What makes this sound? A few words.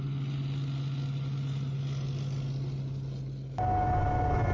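armored vehicle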